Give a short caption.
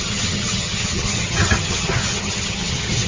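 Steady hiss over a faint low hum.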